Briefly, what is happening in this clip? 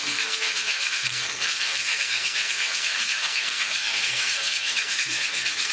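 Steady, rapid back-and-forth scrubbing of an abrasive pad over a steel axe head, scouring the metal surface.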